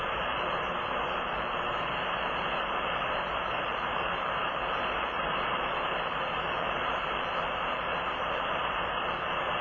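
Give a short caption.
Powerline interference heard through a Kenwood TS-480 HF transceiver's speaker in AM mode: a loud, steady rush of noise filling the receiver's audio, the sign of radio-frequency interference from nearby power lines swamping the band.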